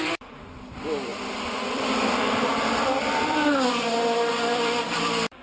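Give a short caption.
Hill-climb race cars driving past one after another, in four short clips split by sudden cuts. In each.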